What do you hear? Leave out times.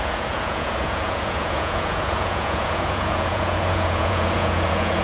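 Diesel locomotive hauling a freight train of hopper wagons as it approaches. Its engine note and the train's running noise grow steadily louder as it draws near.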